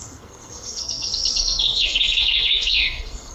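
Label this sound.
bird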